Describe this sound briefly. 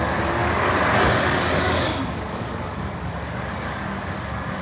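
Distant Peterbilt automated side-loader garbage truck working a residential route.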